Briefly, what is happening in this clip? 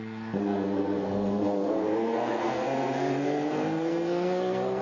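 Rally cars at full throttle, engines revving up hard and dropping back at each gear change, in several separate passes that switch abruptly from one to the next.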